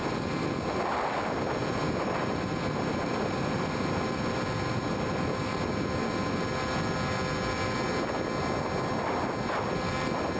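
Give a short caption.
Electric motor and propeller of a Skywalker FPV plane, heard from its onboard GoPro as a steady whine over rushing air.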